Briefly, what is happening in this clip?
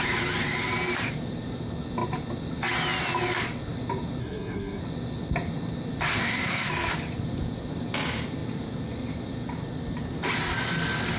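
Ryobi cordless drill/driver backing out the screws that hold a hot tub pump's plastic wet-end housing to the motor.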